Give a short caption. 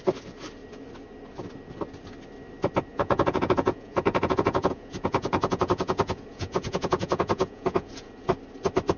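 Kitchen work sounds.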